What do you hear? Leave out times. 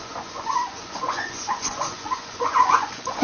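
Guinea pigs chewing lettuce and moving about, a faint patter of small crunches and shuffles.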